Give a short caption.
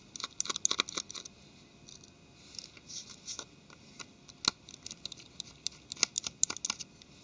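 Small precision screwdriver undoing the tiny case screws of a Samsung Galaxy S4's midframe, with fingers handling the phone: faint, irregular clicks and scratches from the bit working in the screw heads.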